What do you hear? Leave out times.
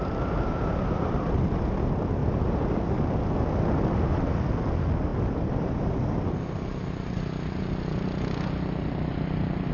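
Small single-cylinder engine of a motorized go-bike running at riding speed, its note rising and falling a little, with wind noise over the microphone.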